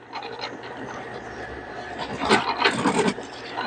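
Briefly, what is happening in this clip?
Drill press running with a step drill bit cutting through a thin metal plate: a steady motor hum under the rasp of the bit chewing and countersinking the hole.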